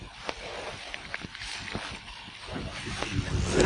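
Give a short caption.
A sheet of notebook paper being folded and creased by hand: soft rustling with short crisp crinkles. Faint voices murmur underneath.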